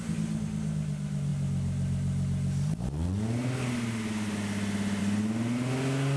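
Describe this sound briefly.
The Audi V6 swapped into a VW T3 Doka is revved repeatedly through a new stainless exhaust whose mufflers are only slipped on, not yet fitted. It rises and falls over and over.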